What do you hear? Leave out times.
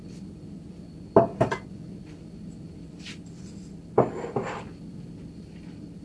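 Kitchen handling noise.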